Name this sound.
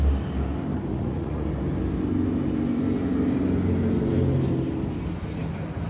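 vehicle engine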